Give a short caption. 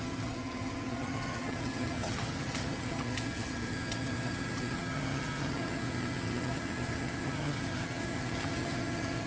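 Cat 277D compact track loader's diesel engine running steadily under load while it pushes through brush and small trees, with branches cracking and snapping.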